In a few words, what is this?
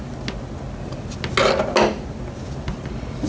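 hand tools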